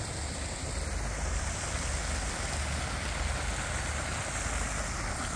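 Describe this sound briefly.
Steady outdoor rushing noise with a low rumble underneath; the hiss slowly shifts in tone, rising and falling, without distinct calls or knocks.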